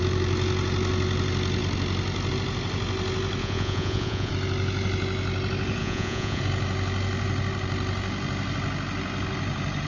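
Tractor engine running steadily while the tractor pulls a laser land leveler some way off, a low even hum that slowly fades.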